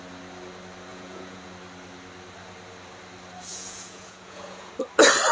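A man coughs several times into his hand near the end, in loud short bursts. A steady low hum runs underneath, and a short high hiss comes about three and a half seconds in.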